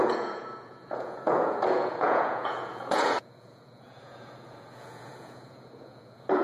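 Barbell loaded with bumper plates dropped to the floor: a loud thud with metal clanking and ringing, then a run of smaller bounces and rattles of the plates and bar over about three seconds. A further clatter of knocks comes near the end.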